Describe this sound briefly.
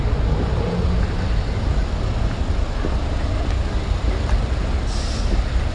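Steady low rumble of motor vehicle noise.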